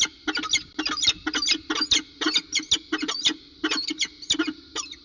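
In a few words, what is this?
peregrine falcon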